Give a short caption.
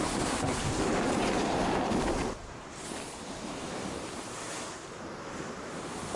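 Skis sliding and carving through snow, with wind.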